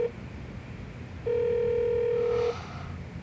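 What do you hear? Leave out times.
Telephone ringback tone.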